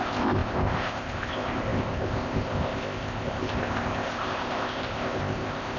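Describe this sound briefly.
Small waves lapping and washing onto a sandy beach, with wind on the microphone.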